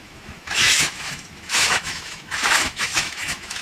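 Clear plastic bag around a backpack crinkling in four short bursts as it is lifted out of a cardboard box.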